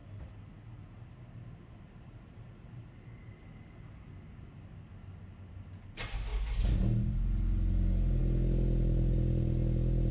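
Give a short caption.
Honda Civic Type R (FK2) 2.0-litre turbocharged four-cylinder starting from cold.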